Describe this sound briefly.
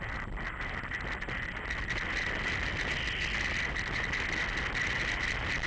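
BMW G 650 GS Sertão motorcycle under way, its single-cylinder engine running steadily, with wind rushing over the bike-mounted camera's microphone.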